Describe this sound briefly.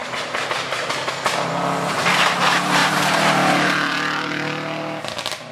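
Rally car at full speed on a gravel stage, its engine growing louder as it approaches and passing close by. The pitch drops as it goes past and the engine keeps running as it drives away.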